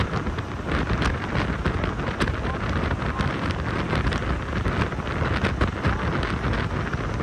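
Haryana Roadways bus running at speed: a steady rumble of engine and road noise with wind buffeting the microphone and frequent short rattles.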